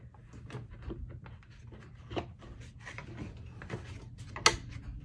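Plastic stroller tray being handled and slid on and off the frame: light rubbing and small clicks, with one sharp click a little under four and a half seconds in.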